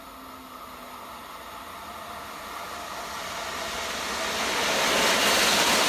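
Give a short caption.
Train passing the platform.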